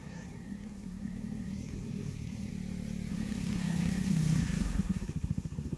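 KTM Duke single-cylinder motorcycle riding past. The engine note builds as it comes closer and is loudest about four and a half seconds in, then becomes an evenly pulsing exhaust beat as the bike pulls away.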